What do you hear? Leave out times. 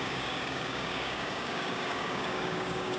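John Deere 1025R compact tractor's three-cylinder diesel running a PTO-driven Tufline rotary tiller through garden soil: a steady engine and gearbox drone with the tines churning dirt.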